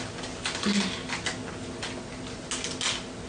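Small plastic candy packet crinkling and crackling in the fingers as it is worked open, a scatter of short sharp crackles with the loudest about three seconds in.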